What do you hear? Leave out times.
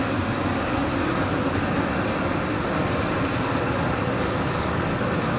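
Spray gun hissing as it atomises paint, fed by an Anest Iwata DPSM-90 paint pump, stopping and starting several times as the trigger is released and pulled. A steady machine hum runs underneath.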